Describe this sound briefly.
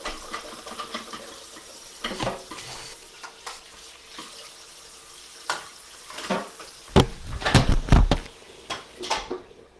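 Kitchen tap running into a sink, with dishes and cutlery clinking.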